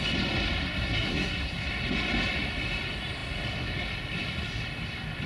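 Freight train rolling away, its wagons' wheels knocking over rail joints with a steady hum underneath, the sound fading as it goes.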